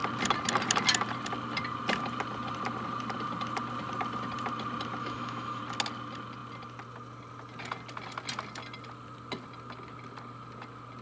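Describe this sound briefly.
Rake head mechanism of an early-1900s Deering reaper running.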